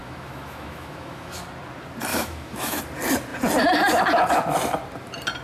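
A person slurping ramen noodles loudly: a run of noisy sucks begins about two seconds in and goes on for about three seconds.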